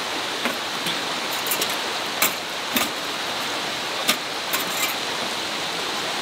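About ten short, sharp clicks and clinks in small clusters, like small hard objects being handled, over a steady hiss.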